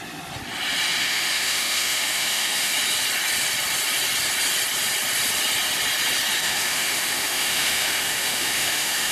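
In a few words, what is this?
steam locomotive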